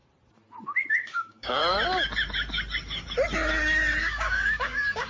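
Whistling in sliding, warbling, bird-like notes: a few short rising whistles about half a second in, then a busier, continuous stretch of gliding whistles that stops just before the end.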